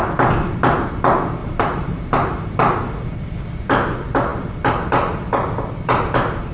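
Chalk writing on a blackboard: a series of short scratchy strokes and taps, about two or three a second.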